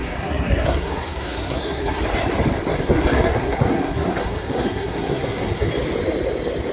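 Freight train cars rolling past: a steady rumble of steel wheels on rail, with brief high-pitched wheel squeals about a second in and again near the end.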